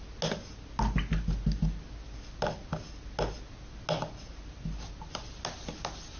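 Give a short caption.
Paintbrush tapping and scraping against a paint palette and a small paint pot as paint is loaded and stirred: scattered small clicks and taps.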